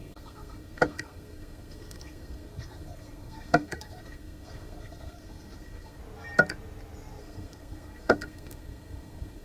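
Handheld battery spot welder firing on the nickel strip of a scooter battery pack: four sharp snaps, each with a small tick right after, spaced roughly two to three seconds apart as the strip is welded onto the replacement cells. A steady low hum runs underneath.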